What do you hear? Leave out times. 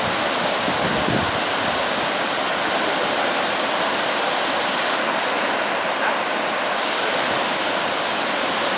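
Girmal Falls' two cascades plunging into the pool below: a steady, even rush of falling water.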